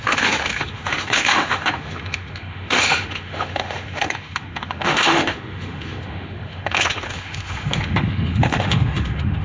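Gathered litter being dumped into a rubbish bin: a string of irregular clatters and knocks as loose hard objects drop and hit one another, with a low rumble in the last few seconds.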